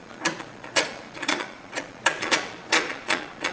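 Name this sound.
ratchet wrench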